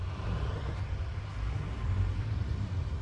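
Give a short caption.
Ford Ranger pickup's engine running under load as it ploughs into deep snow, its tyres churning and spraying snow.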